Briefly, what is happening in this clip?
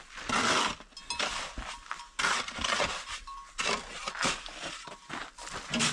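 Steel shovel repeatedly scraping and scooping through a ground pile of sand-and-cement mix.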